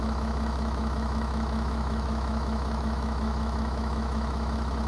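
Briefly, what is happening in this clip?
Ford medium-duty dump truck's engine idling steadily.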